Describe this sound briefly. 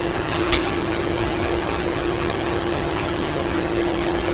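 Vertical milling machine running: a steady mechanical whir with one constant mid-pitched hum over it.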